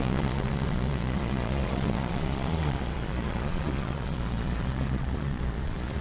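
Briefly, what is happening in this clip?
Motorbike riding along a road: a steady rumble of wind on the microphone and road noise, with the engine and passing traffic beneath.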